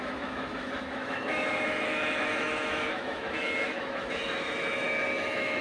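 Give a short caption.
Model diesel locomotive's onboard sound system blowing its horn in three long blasts, over the steady rumble of the train running on the track.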